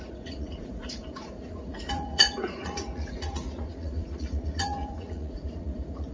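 Chopsticks clinking against ceramic bowls while eating noodles: two sharp clinks a little after two seconds in and another near five seconds, each with a short ring.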